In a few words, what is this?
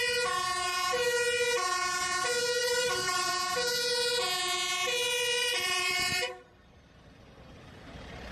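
fire truck siren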